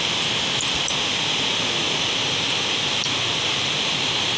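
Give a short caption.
Computer keyboard keystrokes typing a short word.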